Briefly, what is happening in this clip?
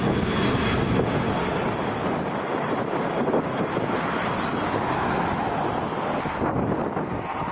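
Airliner taking off.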